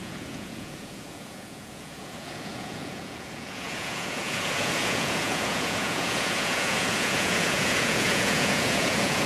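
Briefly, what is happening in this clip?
Small waves breaking and washing up a sandy beach.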